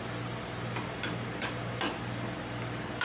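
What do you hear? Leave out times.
Metal spatulas tapping and scraping on the metal cold plate of a rolled ice cream maker while working a sheet of ice cream. There are about a dozen sharp, irregular clicks.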